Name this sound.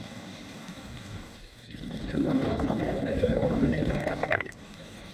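scuba regulator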